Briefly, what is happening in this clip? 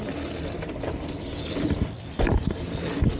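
BMX bike rolling along a sidewalk: a steady rolling noise with light ticks and rattles.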